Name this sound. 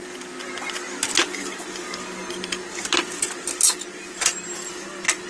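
circuit board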